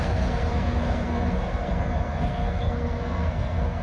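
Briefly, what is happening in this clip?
JR Freight EF64 DC electric locomotive running away along the track: a low rumble with a steady hum, fading slightly.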